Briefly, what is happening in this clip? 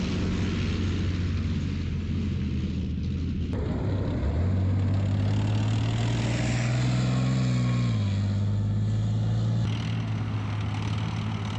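Leopard 2 main battle tank's V12 diesel engine running loudly, revving up and settling back several times, with a whistling whine that rises and falls with the revs.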